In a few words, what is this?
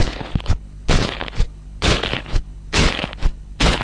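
foam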